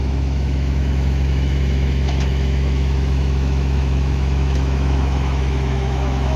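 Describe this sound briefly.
Diesel engines of a backhoe loader and a small Cat CB22 tandem road roller running steadily, a deep, even engine drone.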